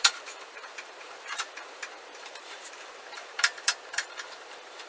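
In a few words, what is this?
screwdriver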